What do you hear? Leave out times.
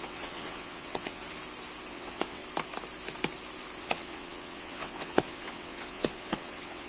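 Steady high-pitched insect chorus.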